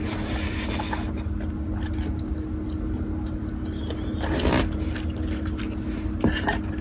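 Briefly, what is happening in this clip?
Chopsticks clicking and scraping against a plastic takeout tray while the last grains of rice are picked up, with quiet chewing. The sharp clicks come in two scattered clusters, over a steady low hum.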